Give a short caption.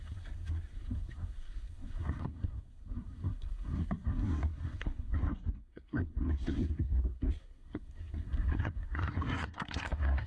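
Sea water sloshing and splashing as a spear and an underwater-capable camera move through shallow water and out of it. Irregular knocks and handling noise sit over a steady low rumble.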